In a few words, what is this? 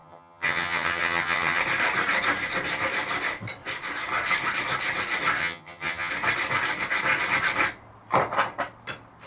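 hammer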